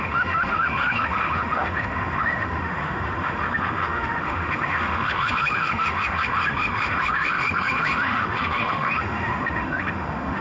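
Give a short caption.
A flock of shorebirds calling.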